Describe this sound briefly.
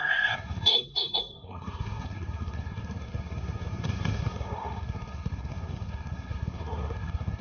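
Honda CBR sport bike's engine idling steadily while standing still.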